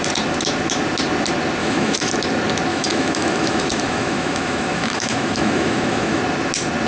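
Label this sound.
lock pick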